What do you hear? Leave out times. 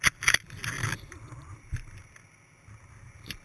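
Underwater handling noise from a GoPro in its waterproof housing on a halibut rig: a series of sharp knocks and a short scrape as the rig and line bang against the camera while it sinks toward a rocky seabed.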